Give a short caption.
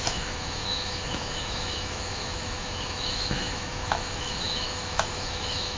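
Insects chirping in a steady, evenly pulsing rhythm in the background, with a few sharp clicks.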